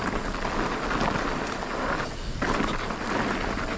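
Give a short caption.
Commencal Meta TR mountain bike descending a downhill trail: a continuous rush of wind buffeting the action camera's microphone and tyres rolling over dirt and stones, with occasional sharp knocks from the bike over bumps.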